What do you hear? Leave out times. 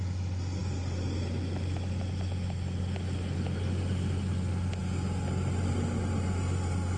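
Fendt 930 tractor's six-cylinder diesel engine running steadily under load as it pulls a four-furrow plough through stubble.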